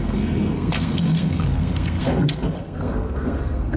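Tap water running into a washbasin and splashing over cupped hands being rinsed, with a few sharper splashes about a second in, halfway through and near the end.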